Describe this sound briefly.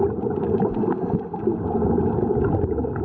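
Steady, muffled underwater rumble with gurgling from scuba divers' exhaled regulator bubbles.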